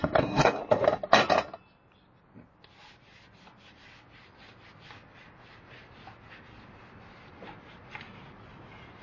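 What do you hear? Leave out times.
A cotton dish towel rubbing a wooden cutting board dry in many short, quick strokes.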